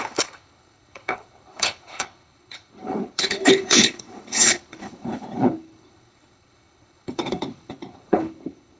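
Dehydrated broccoli florets rattling as they are tipped from a plastic measuring cup through a plastic funnel into a Mylar bag, followed by glass canning jars being handled, with clinks and scrapes. The sounds come as a run of short irregular clicks and rattles, with a pause before a last few near the end.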